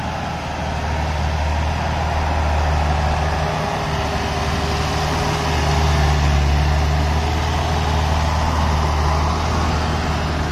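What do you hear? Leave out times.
Truck engine running hard under load, working through loose, freshly dug soil.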